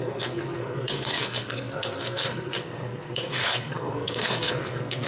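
Bitter gourd (karela) being peeled with a handheld peeler: quick, repeated short scraping strokes, a few each second, as thin strips of skin come off.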